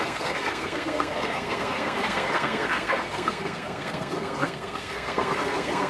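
Warm water poured from a plastic jug through a wide funnel into a FermZilla plastic conical fermenter: a steady pour that begins at the start and stops at the very end.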